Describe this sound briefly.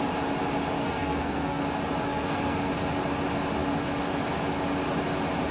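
Scania L94UB Wright Solar single-deck bus heard from inside while under way: a steady diesel engine and drivetrain drone over road and tyre noise. A whine in it rises slowly in pitch throughout.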